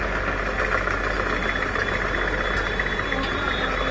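Steady background hum with a faint high tone, with no distinct knocks or clicks standing out.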